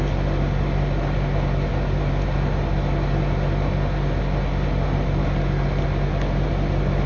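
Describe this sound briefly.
Steady low background hum, unchanging throughout.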